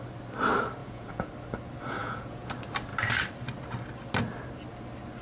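A plastic multimeter case and circuit board being handled: scattered light clicks and taps, the sharpest about three and a half seconds in and another a second later, over a faint steady low hum.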